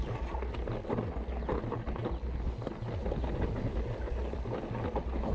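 Mountain bike clattering over rocky dry singletrack on a descent: many sharp knocks and rattles from the bike over a continuous low rumble.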